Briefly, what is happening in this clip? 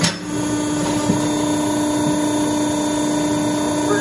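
Steady electric hum from shop machinery with a few light metal clinks.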